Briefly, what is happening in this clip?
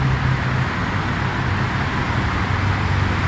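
A motor vehicle engine running steadily, a low even hum with no revving.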